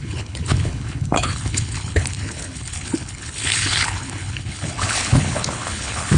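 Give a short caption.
Beaten eggs poured into hot oil in a frying pan and sizzling.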